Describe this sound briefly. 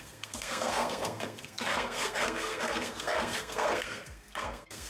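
Slotted metal spatula scraping and stirring thick grated-carrot halwa against the sides and bottom of a metal pot in repeated uneven strokes, as the halwa is fried (bhuna) in ghee.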